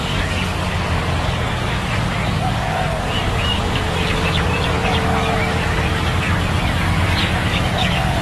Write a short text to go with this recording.
Birds singing, Forest and Wind, Zoom H2n MS+XY